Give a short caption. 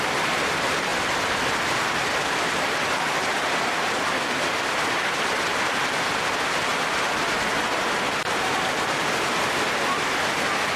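Steady rain falling, an even, unbroken hiss with no thunder or other sounds breaking through.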